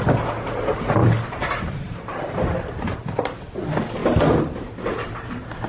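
Scattered light knocks and clicks of plastic toys and packaging being handled, a few sharper taps among them.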